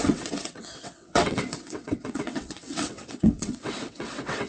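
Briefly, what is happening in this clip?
Packaging being handled and opened.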